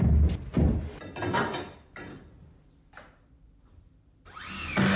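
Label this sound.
cordless drill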